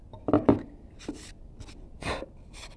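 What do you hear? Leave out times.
Wood chisel pushed by hand, paring and scraping at a carved letter in a wooden board: a series of short, irregular scrapes and cuts.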